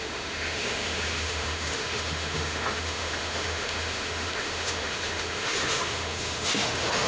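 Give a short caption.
Chicken and pequi frying in a large aluminium pot, a steady sizzle.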